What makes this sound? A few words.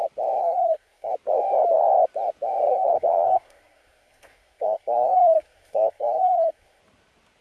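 dove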